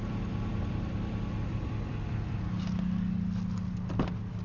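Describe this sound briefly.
A Ford F350 pickup's engine idling steadily.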